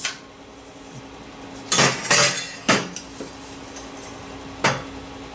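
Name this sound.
welding and pipe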